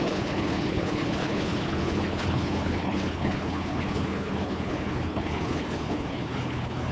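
Stationary engines running steadily in a machinery shed: a continuous mechanical drone. Its low hum shifts lower about two seconds in.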